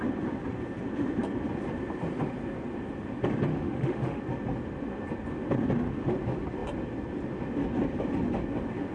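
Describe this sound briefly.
JR East 209 series commuter train accelerating.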